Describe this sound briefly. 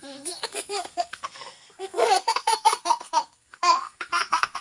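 A baby laughing in repeated bouts of high-pitched giggles.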